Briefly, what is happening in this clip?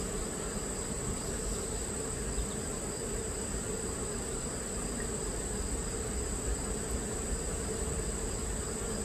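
Steady hum of many honey bees from an opened Langstroth hive.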